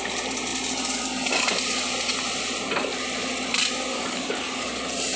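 Sany SY55C mini excavator running steadily while it digs, with continuous crackling and a few sharp crunches as the bucket works the wet peat soil.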